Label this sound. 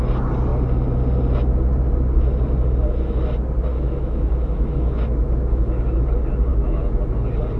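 car interior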